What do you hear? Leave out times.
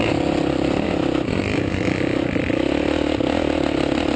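Sport quad's engine running and revving under throttle as it rides over sand, with rattling from the machine.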